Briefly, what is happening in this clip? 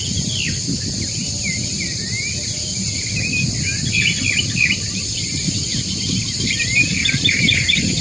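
Outdoor ambience of insects and birds.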